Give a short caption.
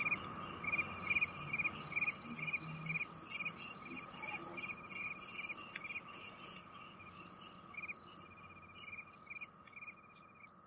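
Crickets chirping in pulses of uneven length over a steady high hum.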